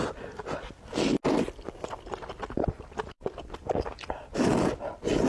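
A person slurping noodles, in several loud, noisy sucks, with the two loudest close together near the end. Wet chewing and small mouth clicks fall between them.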